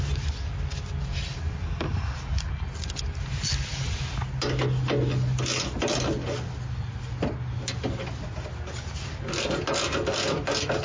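Socket ratchet wrench clicking in several short bursts as a bolt on a metal bracket is tightened, the busiest clicking about nine and a half seconds in.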